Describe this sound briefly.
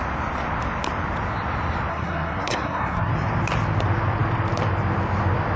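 About ten sharp knocks scattered irregularly over a steady low background rumble: softballs struck and caught during infield ground-ball drills.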